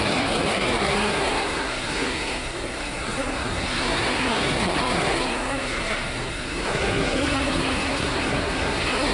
In a small port, Sound of the waves, Very hot days